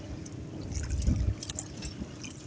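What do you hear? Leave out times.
Water sloshing and trickling against the hull of a small outrigger boat on choppy sea, over a low rumble.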